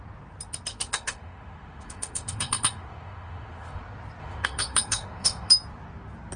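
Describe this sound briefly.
Small steel parts clicking and clinking in quick runs of taps as the pin, nut and washer of a roller-bearing splitting maul head are fitted and worked with pliers.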